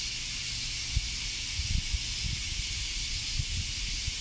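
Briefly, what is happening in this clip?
A chorus of cicadas singing as a steady, dense, high-pitched hiss.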